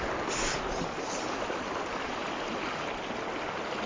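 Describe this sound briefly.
Shallow stream running over rocks, a steady rush of water.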